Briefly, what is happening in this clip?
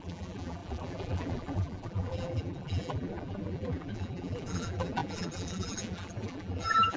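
Interior of a moving metro train car.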